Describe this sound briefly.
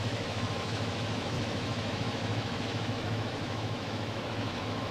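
Grain hopper wagons rolling past on the rails: a steady rumble and hiss of wheels on track, with a low drone underneath.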